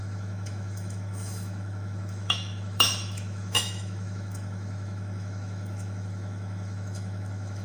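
Metal spoon clinking against a ceramic plate three times in quick succession, about two and a half to three and a half seconds in, each a short ringing tap, over a steady low hum.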